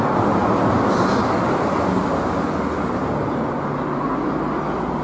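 Steady outdoor background rumble with no clear single source, and a faint brief hiss about a second in.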